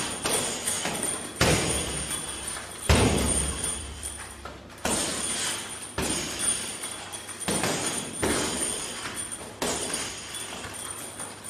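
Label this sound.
punching bag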